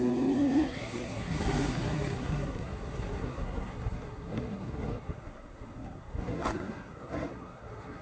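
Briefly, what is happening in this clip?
Motorcycle engine revving hard under throttle.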